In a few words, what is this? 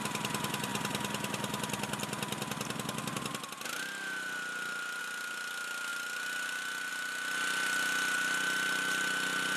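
pressure washer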